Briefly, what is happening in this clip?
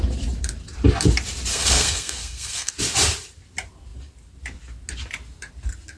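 Scattered knocks, clicks and rustles of objects being handled.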